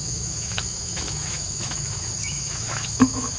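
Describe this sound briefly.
Steady insect chorus, buzzing at two high pitches, with scattered faint taps and rustles and a few short chirps.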